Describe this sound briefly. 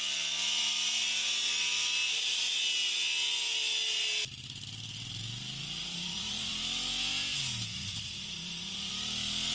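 Yamaha Tracer 700's parallel-twin engine revved over and over on a dynamometer, its pitch climbing and dropping, over a steady high hiss.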